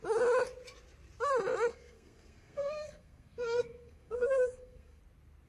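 Belgian Malinois puppy whining: five short, high-pitched cries, about one a second.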